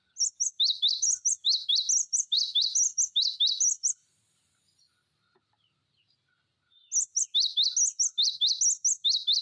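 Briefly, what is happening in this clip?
A cinereous tit singing.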